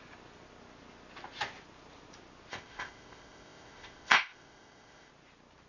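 A handful of sharp clicks and knocks from Genie Canvas frame parts being handled and fitted together, the loudest about four and a half seconds in.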